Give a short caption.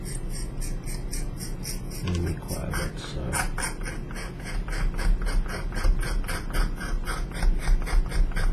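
A stick of brown chalk being scraped to make weathering powder.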